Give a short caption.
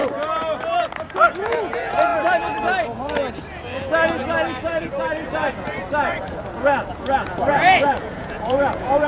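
Several voices of players and sideline teammates shouting and calling out over one another during play, with no single clear speaker.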